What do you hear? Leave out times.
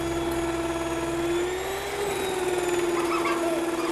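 Electric hand mixer running steadily, its twin beaters whipping a thick coffee-and-sugar paste in a glass bowl.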